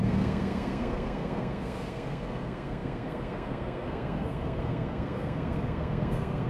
Sec., Zhangmei Rd., Changhua City - underground tunnel
underground tunnel, The train runs through, Traffic sound
Zoom H2n MS+XY
Changhua County, Taiwan, February 2017